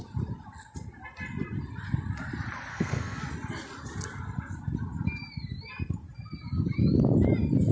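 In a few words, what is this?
wind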